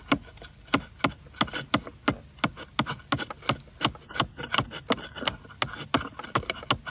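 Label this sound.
chisel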